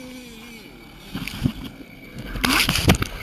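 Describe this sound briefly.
Two-stroke 250cc motocross bike engine being ridden, its revs rising and falling.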